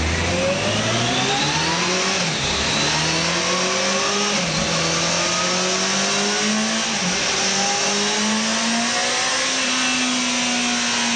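2012 Kawasaki ZX-14R's 1441 cc inline-four engine running hard on a chassis dyno, stock and on break-in oil. Its pitch climbs, dips briefly three times, then rises again and holds high near the end.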